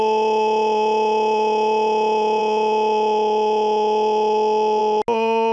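A loud scream held at one steady pitch. It cuts out for an instant about four and a half seconds in and carries straight on at the same pitch.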